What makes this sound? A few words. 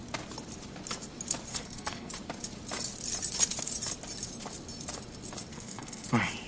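keys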